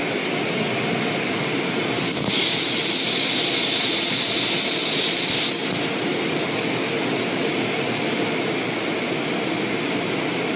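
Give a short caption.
Car wash equipment running, a steady rushing noise.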